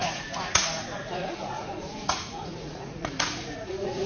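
Sepak takraw ball struck by players' feet in a rally: four sharp smacks, one about a second in, one past two seconds and a quick double near the end. Faint crowd chatter runs underneath.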